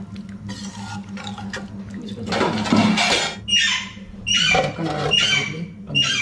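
A steel ladle stirring thick, cooked masoor dal in a steel kadai, then an aluminium lid put on the pan, scraping and squeaking against the metal rim several times, over a steady low hum.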